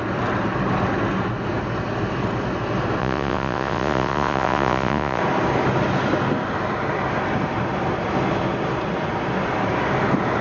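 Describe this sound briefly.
A car driving steadily on a paved road: continuous tyre and road noise with a low engine hum.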